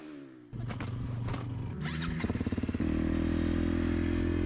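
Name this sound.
motorcycle engine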